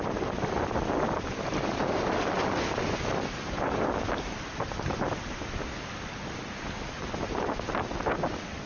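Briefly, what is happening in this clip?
Rough sea surf breaking and washing over rocks, with wind buffeting the microphone in gusts.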